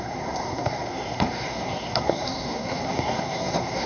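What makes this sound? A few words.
clicks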